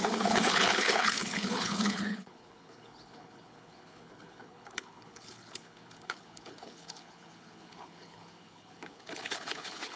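Twin-shaft shredder crushing a full aluminium soda can: a loud crunch and spraying hiss of fizzing cola over the motor's steady hum, stopping about two and a half seconds in. Then it is much quieter, with a few sharp clicks, and loud noise starts again about nine seconds in.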